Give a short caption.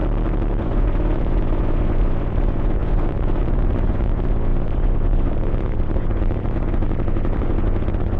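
Dirt bike engines idling steadily and loudly close to the microphone.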